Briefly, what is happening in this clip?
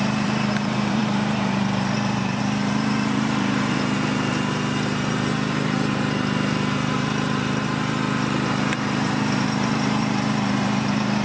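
Cub Cadet GT2544 lawn tractor's engine running steadily at an even speed while the tractor drives back and forth across grass.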